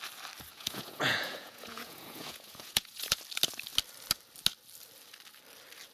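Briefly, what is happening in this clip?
Rustling and crackling as hands move among dry leaves, twigs and salt crumbs at the foot of a tree.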